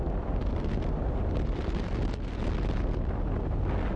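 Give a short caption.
Loud, steady rush of freefall wind blasting across the microphone of a skydiver's body-worn camera.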